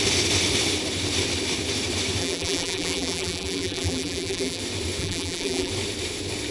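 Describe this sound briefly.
A 2004 Ford Explorer driving at steady road speed, heard from a camera mounted on its hood: a constant rush of wind and road noise with a low hum underneath.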